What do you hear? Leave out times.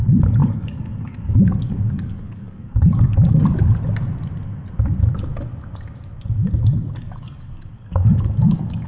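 Underwater sound from a camera housing on a fishing line. First comes slowed-down water noise as irregular low rumbles.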